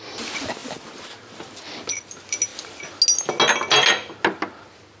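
Loose steel suspension bolts clinking and rattling against each other as they are picked through by hand, after a soft rustle at the start; the loudest burst of sharp, ringing metallic clinks comes about three and a half to four seconds in.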